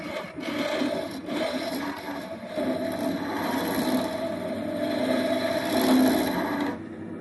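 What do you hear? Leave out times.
Flat scraper cutting the inside of a stone pine vase spinning on a wood lathe.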